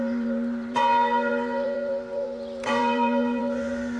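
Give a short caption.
The bell of St John the Apostle church in Knyszyn ringing for noon.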